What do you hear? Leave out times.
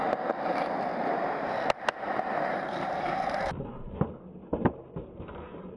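Skateboard wheels rolling over concrete.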